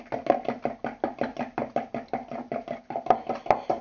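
A metal spoon whisking beaten eggs and milk in a plastic jug, knocking against the jug's sides in a quick, even rhythm of about five strokes a second.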